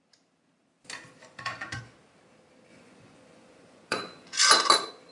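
Metal espresso tools being handled: a short clatter of knocks about half a second in, then a louder metallic clinking with a brief ringing near the end.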